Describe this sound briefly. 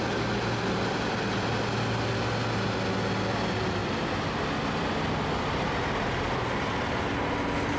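Heavy diesel tractor-trailers running as they creep past in a slow convoy, their engine notes shifting up and down as they move.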